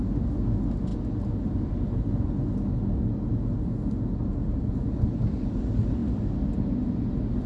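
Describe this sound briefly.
Steady low rumble of a car driving on a wet road, heard from inside the cabin: engine and tyre noise.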